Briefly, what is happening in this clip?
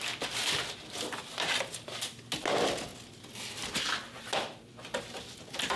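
Cardboard shipping box being opened and unpacked by hand: rustling and crinkling of cardboard and crumpled packing paper.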